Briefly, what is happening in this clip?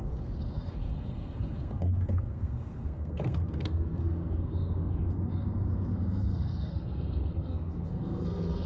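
Electric bow-mount trolling motor humming steadily under songbirds chirping.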